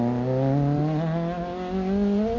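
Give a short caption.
Peugeot 306 Maxi rally car's two-litre four-cylinder engine revving hard at speed, its pitch repeatedly climbing and dropping back with gear changes and lifts.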